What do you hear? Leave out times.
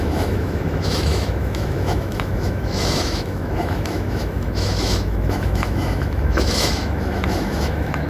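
A person walking.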